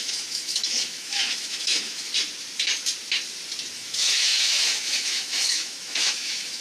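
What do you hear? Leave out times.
A thin metal band being bent by hand into a ring around a round wooden template: irregular scraping and rustling of the light metal, with scattered clicks and a few sharper clinks.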